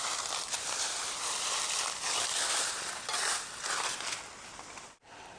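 Dry fallen bamboo leaves crunching and crackling as someone moves and crouches in the leaf litter, with louder bursts a couple of seconds in; the sound breaks off suddenly about five seconds in.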